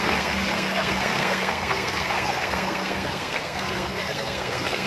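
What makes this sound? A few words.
stream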